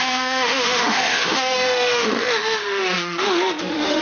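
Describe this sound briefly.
Hillclimb racing prototype cars at full throttle, their engines rising in pitch and dropping back with each gear change as they pass.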